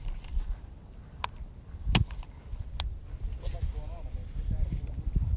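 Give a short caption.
Low rumble of outdoor wind and handling on the microphone while a baitcasting rod and reel are cast and worked.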